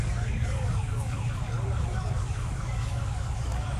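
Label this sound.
car alarm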